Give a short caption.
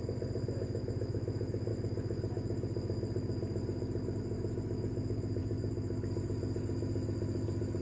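A steady, even drone with a low pitched hum, like an engine or motor running, under two steady high-pitched tones.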